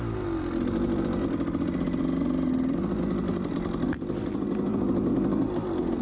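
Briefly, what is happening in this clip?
Dirt bike engine running close to the camera, its revs rising and falling continuously as the bike picks its way along a rocky trail.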